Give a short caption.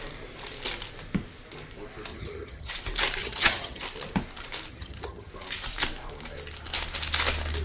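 Foil wrappers of baseball card packs crinkling and tearing as they are ripped open, in repeated bursts, with cards handled and shuffled against each other in between.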